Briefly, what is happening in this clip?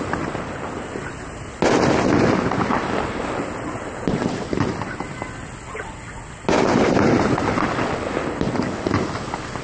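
Winda Speed Racer (P5398) ten-shot fireworks cake firing aerial shells.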